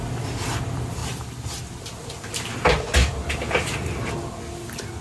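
A metal ladle knocking twice, sharply and close together, against a stainless steel soup pot as it is set in, followed by a few lighter clinks.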